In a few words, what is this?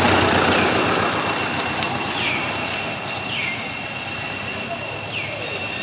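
engine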